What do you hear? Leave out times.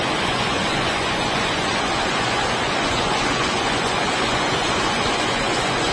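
Heavy rain pouring down steadily: a dense, even hiss of rainfall.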